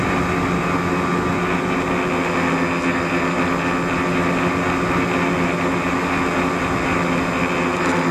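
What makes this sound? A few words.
RC plane motor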